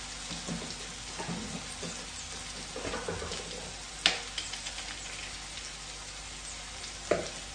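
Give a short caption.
Ginger-garlic paste frying in hot oil in a kadhai: a loud sizzle that starts suddenly and slowly dies down, with a few sharp clicks.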